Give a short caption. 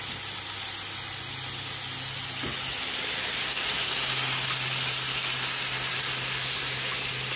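Marinated meat sizzling on a hot barbecue grill plate, a steady hiss.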